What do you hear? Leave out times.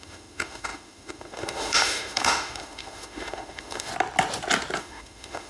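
Scattered rustling and crinkling with light clicks and knocks close to the microphone.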